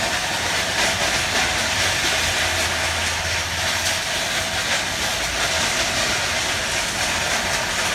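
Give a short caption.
Steady heavy machinery noise: a diesel engine's low drone under a broad, even hiss.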